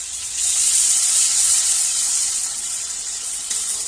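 Water poured from a plastic jug into a hot kadai of spiced green mango frying in masala. It sets off a loud burst of sizzling and hissing about half a second in, which eases off near the end.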